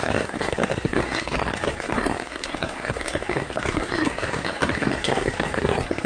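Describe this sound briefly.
Steady rain, with many drops striking in dense, irregular succession.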